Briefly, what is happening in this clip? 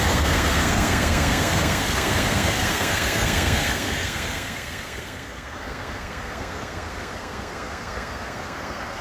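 Langfossen waterfall in heavy flow: a dense, steady rush of falling water.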